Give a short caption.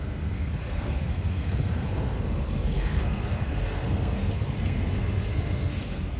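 Intermodal freight train of trailers on flatcars rolling past.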